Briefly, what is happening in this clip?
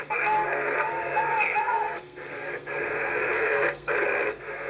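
Yaesu FT-991A transceiver's speaker putting out HF band static in lower sideband, a steady hiss with short drop-outs as memory channels are stepped through.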